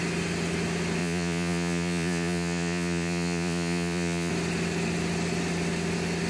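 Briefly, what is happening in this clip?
Large sawmill band saw running at a steady speed: a constant machine hum with a higher whine above it, unchanging throughout.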